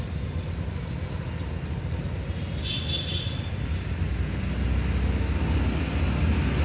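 Road traffic running past: a steady low engine rumble that grows louder in the second half, with a brief high-pitched tone a little before halfway.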